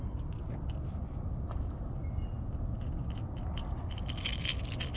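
A topwater lure being worked free of a spotted seatrout held in hand: a scatter of small clicks and light rattles, thicker near the end, over a steady low rumble of wind on the microphone.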